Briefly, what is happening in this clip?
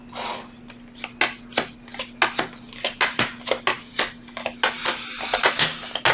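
Tarot cards being shuffled and handled on a table.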